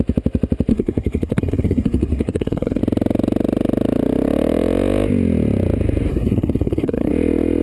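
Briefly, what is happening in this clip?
Honda CRF250L single-cylinder four-stroke dirt bike engine with an FMF aftermarket exhaust, running under way.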